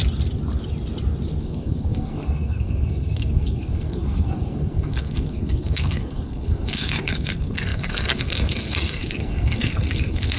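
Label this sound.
fishing lure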